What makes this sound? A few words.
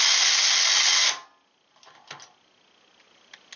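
cordless ratchet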